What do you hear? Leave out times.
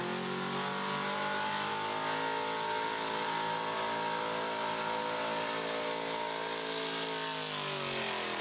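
Big-block V8 of a mid-1960s Chevrolet pickup truck pulling a weight sled.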